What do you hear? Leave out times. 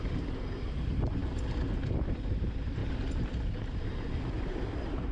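Mountain bike ridden downhill on a dirt and gravel flow trail: tyres rolling and crunching over the surface, with the bike rattling over bumps and wind on the microphone.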